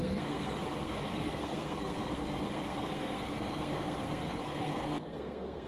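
Steady aircraft noise around a C-130J Super Hercules, an even rush with a faint hum. It drops abruptly in level about half a second in, and again near the end to a quieter rush like wind.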